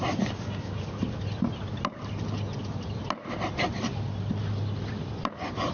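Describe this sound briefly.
Heavy steel cleaver chopping frog meat on a wooden cutting board: about six sharp single strikes, irregularly spaced.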